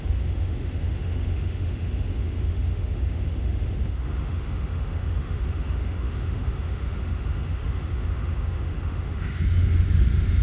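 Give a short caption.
Outdoor background noise.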